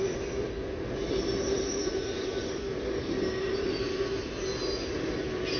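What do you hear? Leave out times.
CSX autorack freight cars rolling past with a steady rumble.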